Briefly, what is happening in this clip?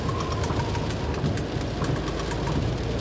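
Heavy rain drumming steadily on a moving car's roof and windscreen, heard from inside the cabin over the low rumble of the car on the road.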